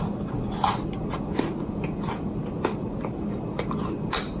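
Loacker Quadratini chocolate wafer cookie being chewed in the mouth, faint crisp crunches scattered through the chewing, with a sharper click a little past four seconds in.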